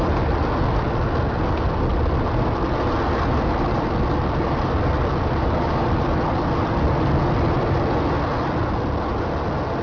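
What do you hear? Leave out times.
Space Shuttle main engine firing on a static test stand.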